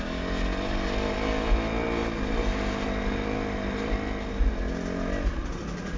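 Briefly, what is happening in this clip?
Kawasaki KX250F four-stroke single-cylinder dirt bike engine heard close from an on-board camera, revving up and down with the throttle while riding, with wind buffeting on the microphone and short knocks from bumps in the trail.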